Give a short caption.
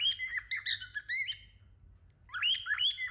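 Cockatiel calling over and over.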